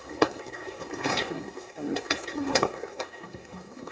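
Cauliflower florets tipped into a cooking pot of chicken: a series of sharp knocks and clatters, with hissing from the hot oil underneath.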